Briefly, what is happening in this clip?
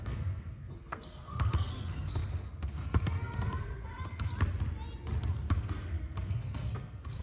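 Basketballs bouncing on a hardwood gym floor and smacking into hands as they are passed and caught, a quick run of short, sharp impacts throughout, with voices in the background.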